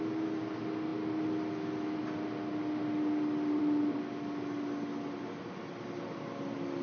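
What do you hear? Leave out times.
Running noise inside a Kintetsu electric train: the traction motors' whine falls steadily in pitch as the train slows, over the steady rumble of the car on the rails.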